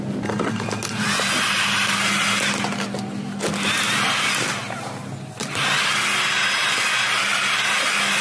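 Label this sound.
heat gun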